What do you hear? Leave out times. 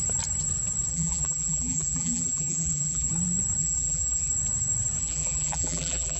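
Insects trilling steadily at a high, unchanging pitch, with a faint low hum underneath and a few soft chirps and clicks.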